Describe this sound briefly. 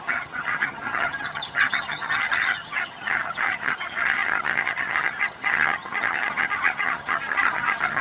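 A large flock of geese calling all at once, a dense chatter of many overlapping calls.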